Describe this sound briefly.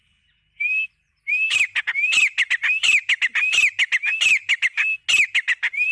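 Grey francolin calling.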